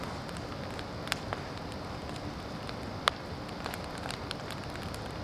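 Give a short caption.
Large wood bonfire burning: a steady hiss of flames with irregular sharp crackles and pops from the burning branches, sparks flying.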